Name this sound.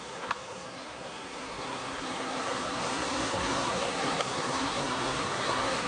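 aircraft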